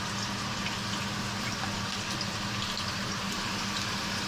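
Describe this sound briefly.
Soutzoukakia, Greek ground-beef meat rolls, frying in hot oil in a pan: a steady sizzle with many scattered crackles and pops as more rolls are laid into the oil.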